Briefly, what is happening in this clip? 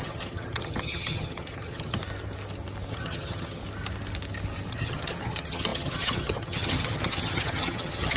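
Small fire of dry twigs and bark catching, with light scattered crackles and the rustle and snap of sticks being handled and laid on it.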